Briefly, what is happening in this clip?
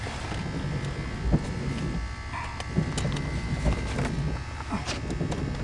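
A car's engine idling, heard from inside the cabin. Over it come rustling and a few scattered knocks and clicks as someone moves about in the seat.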